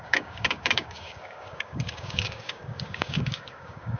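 Irregular sharp clicks and light knocks of small parts and tools being handled while working on the oil-line fittings.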